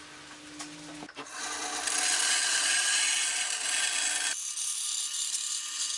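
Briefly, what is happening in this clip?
Band saw cutting a pallet-wood board along marked lines, a steady hissing cut broken by several short pauses between passes.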